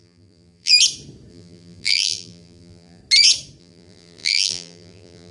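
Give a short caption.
Lovebird calling.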